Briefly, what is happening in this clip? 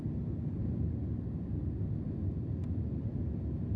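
Steady low roar inside the cabin of an Airbus A320 jet airliner climbing after take-off: engine and airflow noise heard through the fuselage.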